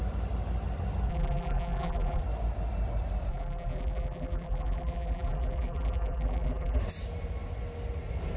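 Diesel freight locomotives passing close by: a steady deep engine rumble with the run of wheels on rail and a faint whine over it. A brief sharp noise comes about six and a half seconds in, and the rumble eases slightly just after.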